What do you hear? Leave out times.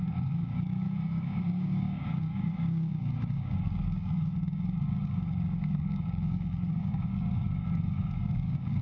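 VW dune buggy's air-cooled 1600 dual-port flat-four engine running steadily under load while driving through mud, with only slight swells in engine speed.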